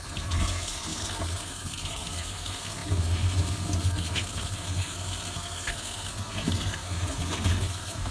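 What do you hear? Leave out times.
Water spraying steadily from a small nozzle on a plastic tube and splashing over a plastic toy, with a low steady hum from the small DIY pump underneath.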